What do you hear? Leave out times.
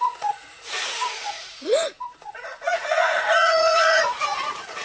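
A rooster crowing.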